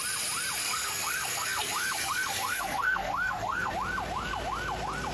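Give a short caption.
Ambulance siren sounding in a fast yelp.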